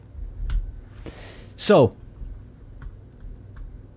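A few light clicks on a desk computer, spread through the pause, as the presentation slide is advanced. A short breath, then the loudest sound: the presenter saying "So" about two seconds in.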